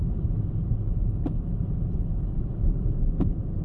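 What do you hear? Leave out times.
Steady low rumble of tyre and road noise inside a car cabin at motorway speed.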